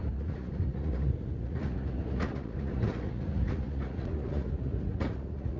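Hi-rail truck running along railway track: a steady low rumble of engine and rail wheels, with frequent sharp, irregularly spaced clicks.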